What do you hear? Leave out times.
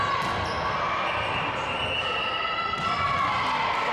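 Volleyball rally in a gymnasium: the ball struck and bouncing a few times, under players and spectators calling and shouting in high voices, echoing in the hall.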